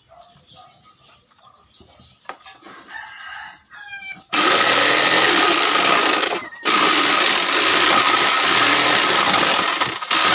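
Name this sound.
power tool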